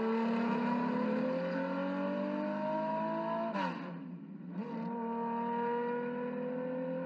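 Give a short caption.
Racing car engine at high revs, its pitch climbing slowly and steadily as the car accelerates.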